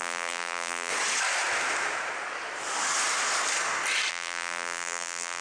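Ice hockey skate blades carving and scraping across rink ice, a loud steady hiss that swells twice as skaters cut close by.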